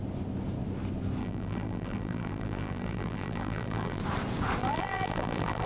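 A sled dog team running up the snow trail toward the microphone: a quick patter of paws that grows louder over the last couple of seconds, with high-pitched voices joining about five seconds in.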